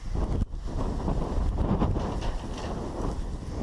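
Loud rumbling wind buffeting the microphone, starting abruptly just after the start, mixed with the rustle of a towel being rubbed over a wet dog's fur.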